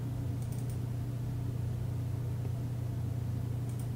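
A quiet, steady low hum of room tone, with a few faint clicks from a computer keyboard and mouse: a couple about half a second in and another near the end.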